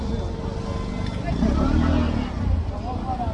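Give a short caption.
Street ambience: people talking in the background over motor-vehicle traffic.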